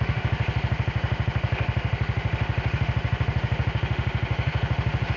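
Motorcycle engine idling steadily, an even low throb of about a dozen beats a second.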